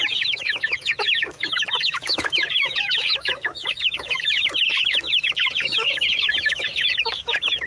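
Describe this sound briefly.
A crowded flock of chickens, hens and young birds, clucking and peeping.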